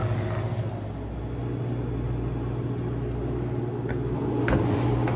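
Steady low hum of running kitchen refrigeration equipment, with a couple of faint clicks about three and a half and four and a half seconds in.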